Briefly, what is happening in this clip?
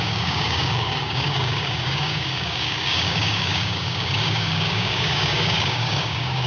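Engines of several eight-cylinder demolition derby cars running together in a loud, continuous din.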